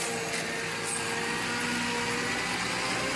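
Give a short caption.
Concrete mixer truck's diesel engine running as the truck moves slowly, its tone wavering a little.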